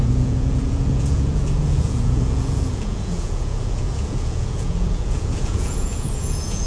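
Diesel engine of an Alexander Dennis Enviro500 double-decker bus on the move, heard from inside: a steady low drone whose pitch climbs for a couple of seconds, drops about two and a half seconds in, then settles.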